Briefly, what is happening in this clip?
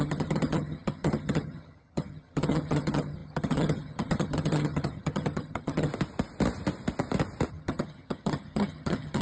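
Daylight fireworks going off in a continuous barrage of loud, rapid bangs, shells bursting overhead in quick succession.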